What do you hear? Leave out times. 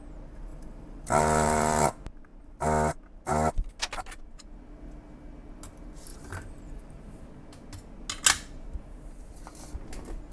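Electric desoldering tool's vacuum pump buzzing in three short bursts, one longer and two brief, as a shorted transistor is desoldered from the amplifier's power supply card. Light clicks of handling the board and parts come between the bursts and later on.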